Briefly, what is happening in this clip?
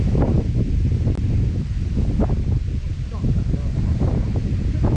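Wind buffeting the microphone: a loud, steady low rumble with irregular gusts.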